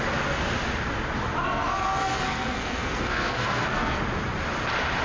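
Ice hockey skate blades scraping and carving the ice, with a loud scrape as skaters stop about three seconds in. A player shouts about a second in, and a single sharp knock of stick or puck comes about four and a half seconds in.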